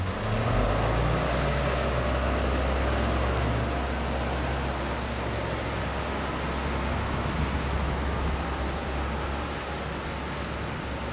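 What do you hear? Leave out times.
Road traffic passing through an intersection on wet pavement: car engines and tyre hiss over a steady low rumble.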